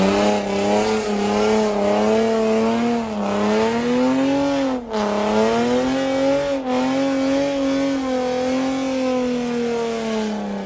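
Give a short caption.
Car engine held at high revs while the car spins donuts, its pitch wavering up and down.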